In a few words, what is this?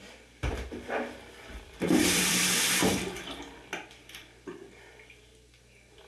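water tap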